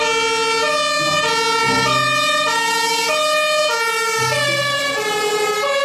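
German fire engine's two-tone siren (Martinshorn) sounding, a high and a low tone alternating about every half second. Its pitch drops slightly about two-thirds of the way through as the truck passes and drives away.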